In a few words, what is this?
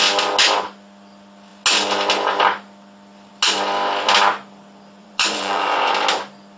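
electric arc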